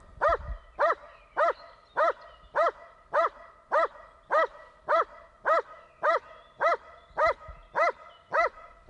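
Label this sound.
dog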